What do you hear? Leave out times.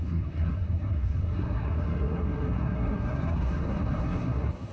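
Passenger train running, heard from inside the carriage as a steady low rumble.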